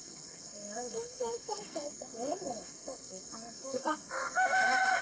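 Domestic chickens: hens clucking, then a rooster crowing near the end with a long held note. A steady high drone of insects runs underneath.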